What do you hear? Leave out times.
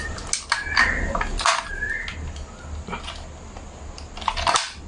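Light clicks and taps of a 1:24 diecast BMW i8 model car being handled and turned over in the hands.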